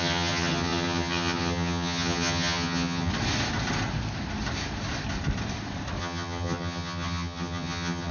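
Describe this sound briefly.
Big Chute Marine Railway carriage moving along its rails, a steady low rumble with three short sharp clunks, and voices in the background.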